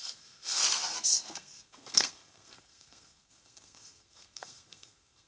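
A shrink-wrapped DVD box set being handled, its plastic wrap rustling and crinkling for about a second, then a single sharp click or tap about two seconds in, followed by faint scraping.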